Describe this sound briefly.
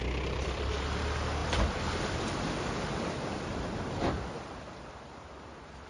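A ute driving through a deep muddy puddle, its engine pulling hard under load as water sprays and splashes.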